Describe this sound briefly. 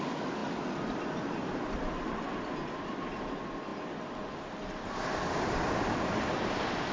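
Sea waves breaking and washing on a shingle beach: a steady rush of surf that swells and eases.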